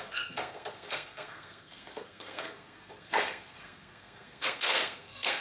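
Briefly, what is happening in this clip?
Plastic clicks and knocks from the front grille panel of a wall-mounted split air conditioner's indoor unit being lowered and pressed shut.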